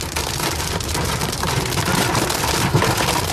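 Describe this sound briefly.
Hail and heavy rain pelting a car's roof and windshield, heard from inside the cabin as a loud, steady, dense clatter of rapid hard impacts.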